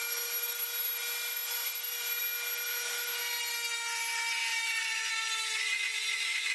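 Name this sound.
rotary grinder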